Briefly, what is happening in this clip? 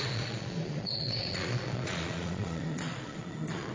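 Table tennis rally.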